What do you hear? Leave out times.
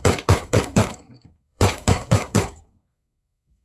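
Small metal hammer striking the balled end of a brass wire seated in a steel drill gauge, flattening it into a rivet head. Sharp metallic blows come in five quick bursts of three to ten strikes, with short pauses between.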